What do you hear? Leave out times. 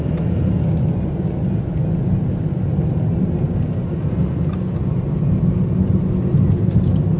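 A car driving, heard from inside the cabin: a steady low rumble of engine and tyres on the road.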